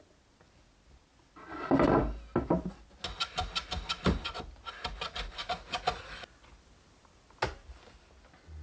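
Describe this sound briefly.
Hand-tool work on wood and metal parts.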